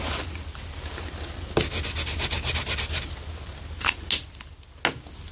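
Spectrum Noir marker tip scrubbing quickly back and forth on a craft mat, a faint scratchy run of short strokes, followed by three sharp clicks near the end.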